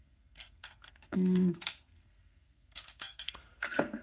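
Small clicks and taps from hands handling a headphone amplifier and the metal 3.5 mm jack plug of its headphone cable, coming in a few quick clusters, with a short low hum about one and a half seconds in.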